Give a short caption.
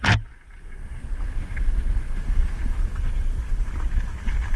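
Mountain bike being ridden over a dirt and stony singletrack, with a steady wind rumble on the camera microphone. Tyres crunch and the bike rattles over bumps.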